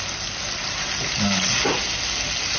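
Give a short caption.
Chilli sambal sizzling in a wok while crisp fried potato slices and anchovies are stirred through it with a wooden spatula.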